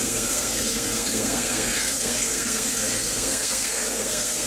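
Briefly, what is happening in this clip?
Water running steadily from a supply pipe into a steam locomotive's water tank at a water stop, a constant rushing noise that never lets up.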